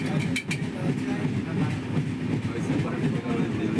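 Passenger train running, heard from inside the carriage through an open window: a steady rumble of wheels on the track, with a few sharp clicks about half a second in.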